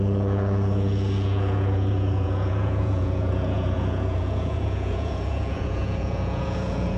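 DHC-2 Beaver with a RED A03 twin-turbo diesel V-12 flying overhead: a steady, loud propeller and engine drone. About five and a half seconds in, its tone drops slightly in pitch as the plane moves away.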